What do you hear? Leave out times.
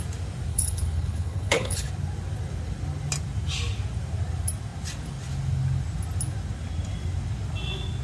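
Light, scattered clicks and taps as dumplings and fingers touch a perforated stainless-steel steamer plate.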